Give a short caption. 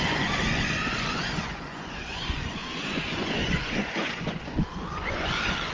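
Losi Super Baja Rey RC truck's brushless electric motor whining, the pitch rising and falling again and again as the throttle is worked while it drives over snow, over a low rumble of wind on the microphone.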